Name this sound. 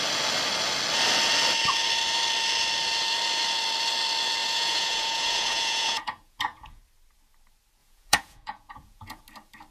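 power tool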